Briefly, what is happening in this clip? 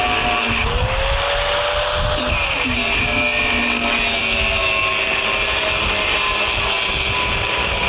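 Electric angle grinder with a cutting disc cutting through the steel shell of a hermetic refrigerator compressor, steady and loud. Its motor whine rises and falls in pitch several times as it cuts.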